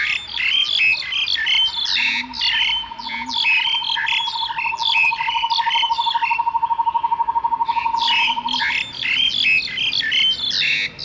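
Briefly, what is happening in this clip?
Songbirds chirping: a couple of quick runs of short falling notes.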